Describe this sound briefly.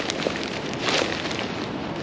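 Newspaper wrapping being torn and crumpled off a wooden propeller.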